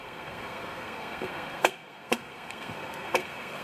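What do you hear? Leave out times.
Hatchet chopping into a wooden pole.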